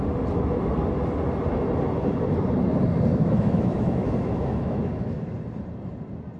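A loud, steady low rumble of a passing vehicle, swelling to a peak around the middle and then fading away over the last two seconds.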